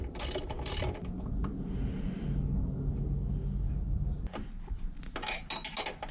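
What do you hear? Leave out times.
Ratchet spanner clicking in short irregular runs, mixed with sharp metal clicks, as the bolts of motorcycle pannier rails are tightened.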